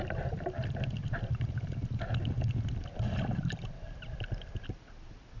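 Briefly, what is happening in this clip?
Muffled rush of water heard through an action camera's underwater housing as a diver moves, with scattered sharp clicks and knocks.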